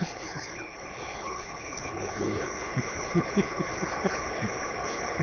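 HF amateur transceiver's receiver being tuned slowly across the 20-metre single-sideband phone band: band hiss with fragments of off-tune voices warbling up and down in pitch.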